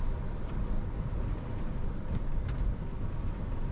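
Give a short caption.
Truck driving along the road, a steady low rumble of engine and road noise.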